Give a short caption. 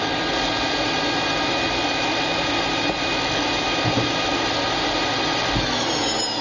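Military jet's engine whining steadily at ground idle.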